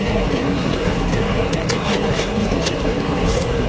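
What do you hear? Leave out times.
A steady machine hum with a constant mid-pitched tone.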